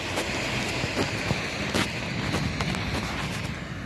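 Outdoor background noise: a steady rush, with a few light clicks scattered through it.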